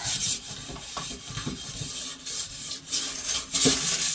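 Wire scouring pad scraping across oven door glass in irregular scrubbing strokes, working off stubborn baked-on grease spots.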